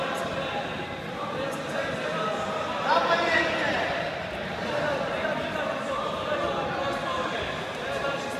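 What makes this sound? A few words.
crowd voices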